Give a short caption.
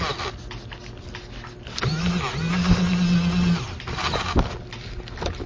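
Cats licking and lapping at a squeeze-tube cat treat held right against the microphone, with many small clicks, knocks and scrapes as their heads and tongues bump the mount.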